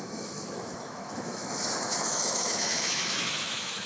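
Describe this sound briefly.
Distant freight train with diesel locomotives approaching, heard as a low rumble.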